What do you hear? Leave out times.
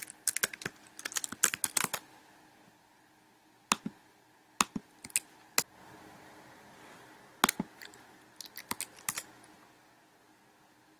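Computer keyboard typing.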